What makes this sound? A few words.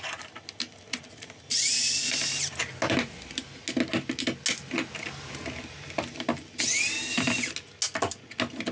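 electric screwdriver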